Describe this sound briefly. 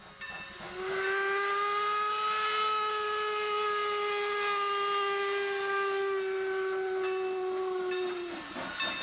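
Steam locomotive (Norfolk & Western 4-8-0 No. 475) chuffing steadily as it works a passenger train.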